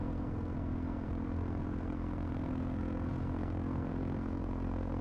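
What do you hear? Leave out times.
Suzuki DR-Z400SM's single-cylinder four-stroke engine accelerating hard.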